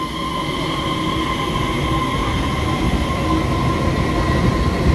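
Taiwan Railway EMU3000 electric multiple unit rolling past along the platform: a low rumble of wheels on rail with a steady whine on top, slowly growing louder.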